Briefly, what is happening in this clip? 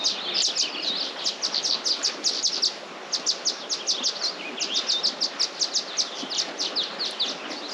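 Birds chirping.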